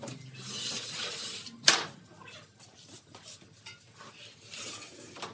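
Wooden pallet set down on a concrete floor, landing with one loud knock about one and a half seconds in, with softer wooden knocks and rustling around it.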